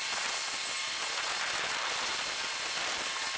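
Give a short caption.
Dense, steady crackling hiss of sped-up time-lapse ambient sound, strongest in the high range, with no single source standing out.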